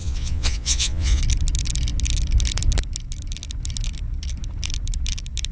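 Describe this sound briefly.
Steady low rumble of a car driving, heard from inside the cabin.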